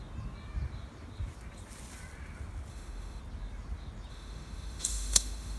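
Outdoor garden ambience: faint bird chirps over a low rumble, with one sharp click about five seconds in.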